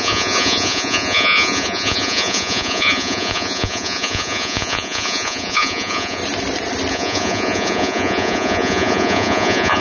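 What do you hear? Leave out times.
Ginger and shallots hissing in a hot clay pot, with a metal spatula scraping and clicking against the pot now and then.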